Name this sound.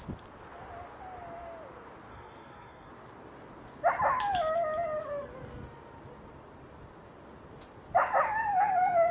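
dog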